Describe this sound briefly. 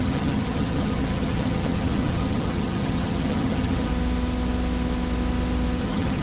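Steady low electrical hum with an even hiss and no other sound: the noise floor of a silent film transfer.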